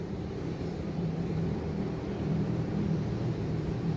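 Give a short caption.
Low rumble of city traffic.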